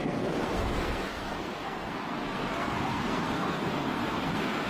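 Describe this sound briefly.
Small surf breaking and washing up on a sandy shore, a steady rushing wash, with wind now and then buffeting the microphone.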